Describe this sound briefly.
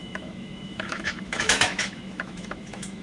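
Scattered clinks and clicks of hard objects being handled.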